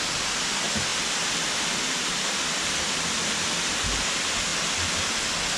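Waterfall: a steady, even rush of water falling over a rock ledge into a gorge.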